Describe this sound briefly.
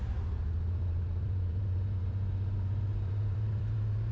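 Car engine running on gas from an onboard garbage-fed gasifier, heard from inside the cabin as the car drives off slowly.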